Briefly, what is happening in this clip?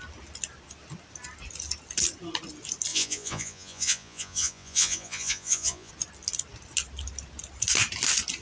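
Hands handling plastic fidget toys and small cardboard packaging: scattered small clicks.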